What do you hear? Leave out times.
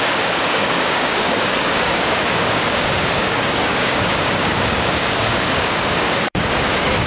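Waterfall pouring down a rock face and cascading over the stream bed: a loud, steady rush of falling water.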